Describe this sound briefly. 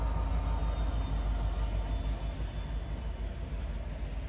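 Freight train rolling past: steel wheels clattering over the rail joints under a steady rumble.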